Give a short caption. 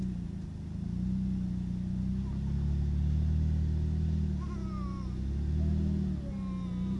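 Jeep's engine revving up and down in low gear as it crawls over a rough, rutted off-road climb, the pitch rising and falling with each push on the throttle.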